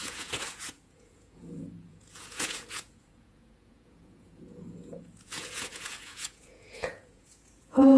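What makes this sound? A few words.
paper towel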